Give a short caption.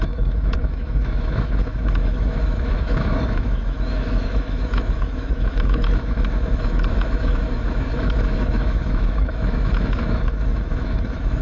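Pickup truck towing a trailer at road speed: steady road and engine noise with heavy low wind rumble on the outside microphone and frequent short rattles from the trailer.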